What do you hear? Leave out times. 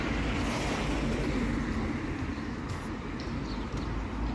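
Street traffic: a car passes close by.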